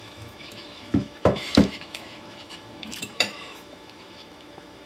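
Cutlery clinking and knocking against plates and bowls during quiet eating, a few short taps spread over the first three and a half seconds.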